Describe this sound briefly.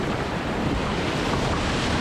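Whitewater rapids rushing and splashing loudly and steadily around a kayak running them.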